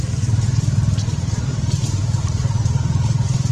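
Steady low rumble of a running engine, with a fast even flutter and no change in pitch.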